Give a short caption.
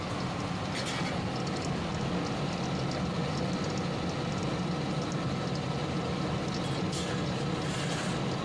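Model 400 wood pellet machine running under load, pressing material into pellets that drop from its outlet.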